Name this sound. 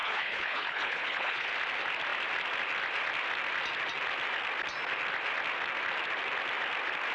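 applause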